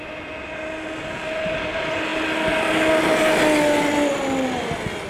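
Stock HoBao Hyper MT Sport Plus electric RC monster truck on a 4S LiPo making a full-throttle speed pass: the brushless motor and drivetrain whine over tyre noise on asphalt. The sound grows louder as the truck approaches, peaks about three and a half seconds in, then drops in pitch and fades as it passes.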